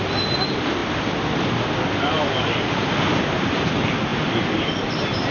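Steady wash of ocean surf on a beach, with people's voices chatting faintly in the background.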